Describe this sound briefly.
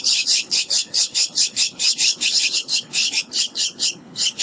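Javan myna nestling begging for food: a continuous run of rapid, harsh, high-pitched calls with only brief breaks, the hunger cry of a hand-fed chick gaping to be fed.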